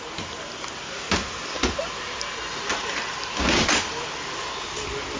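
A few sharp knocks, then a louder double knock or rattle about three and a half seconds in, over faint steady background noise.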